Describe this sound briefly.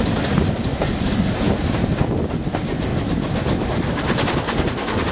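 Steam-hauled heritage train heard from an open carriage window: the steady rumble and clatter of the coaches' wheels on the track.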